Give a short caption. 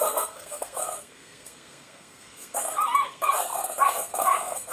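A German Shepherd puppy eats from stainless-steel bowls, with a few light clinks of metal on the tiled floor.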